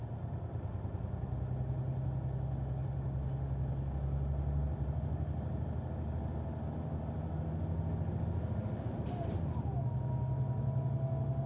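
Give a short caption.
Caterpillar C9 ACERT diesel engine of a Neoplan AN459 articulated bus, heard on board: it runs low and steady.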